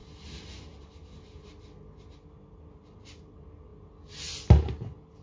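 Salt poured from a shaker with a faint hiss, a few small ticks, then a single loud knock about four and a half seconds in.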